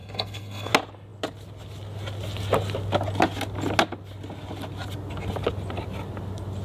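Hard plastic clicks and knocks as a Cleanwaste folding portable toilet is unfolded: its legs and body are swung out and snapped into place and it is set down on the ground. Several sharp clicks come in the first second and a half, then a cluster of knocks around three to four seconds in.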